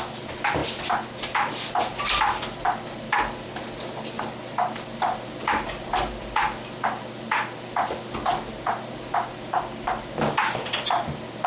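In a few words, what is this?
ping-pong ball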